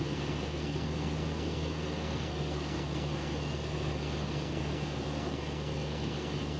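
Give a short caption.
Cessna 172's piston engine and propeller droning steadily, heard from inside the cabin.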